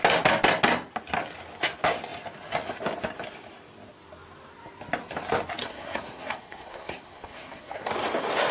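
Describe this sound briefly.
Hard plastic toy dollhouse parts and their cardboard box being handled: clusters of sharp clicks and clattering as the plastic pieces knock against each other and the packaging.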